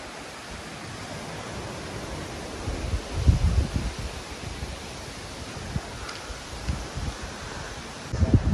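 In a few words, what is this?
wind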